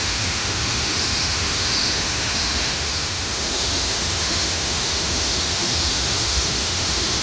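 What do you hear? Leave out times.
Steady rushing of water falling from a waterfall, even and unbroken.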